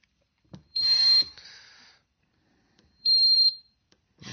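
Wrist-worn signaller of an Ecotest Kadmiy DKS-02PN dosimeter, set to sound plus vibration, giving two short, high-pitched beeps about two seconds apart, each with a buzz under it.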